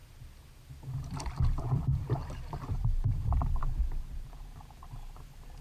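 Irregular knocks and bumps against a plastic fishing kayak over a low rumble while a speckled trout is handled and lifted aboard, then it settles to a quieter low murmur.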